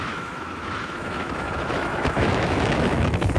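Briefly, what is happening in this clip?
40 hp two-stroke outboard motor running at speed and driving a small fibreglass dory, with wind buffeting the microphone and water rushing past the hull.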